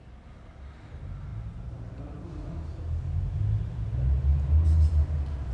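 A low rumble that builds steadily and is loudest about five seconds in.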